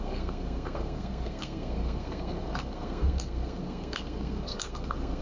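A person chewing a mouthful of pork humba (braised pork) and rice, with scattered short wet mouth clicks over a low steady hum.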